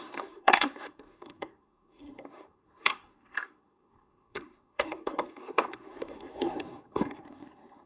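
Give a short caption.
Small plastic toy pieces being handled and set down, giving irregular clicks and clacks with stretches of light rustling.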